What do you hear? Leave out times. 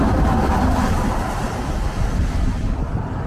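A heavy bulk tanker truck passing on a wet road.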